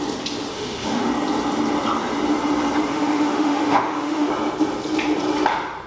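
Kitchen faucet running steadily into the sink, shut off abruptly near the end. A couple of sharp knocks sound over it.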